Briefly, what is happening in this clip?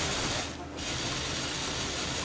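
Lego Technic electric motors and plastic gear trains running as the model's mechanism tilts and lifts two die-cast cars. A few light clicks come first.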